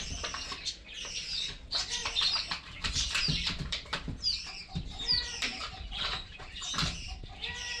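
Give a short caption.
Many small caged birds chirping rapidly and continuously, with sharp knocks and clicks from a tool cutting and breaking a plastic bucket lid.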